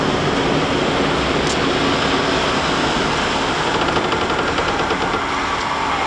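Heavy diesel farm machinery running steadily under load, a dense, even engine sound without breaks.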